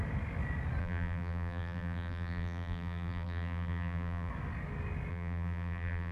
Praha, Lublaňská
broken intercom at house entry
22 June 2011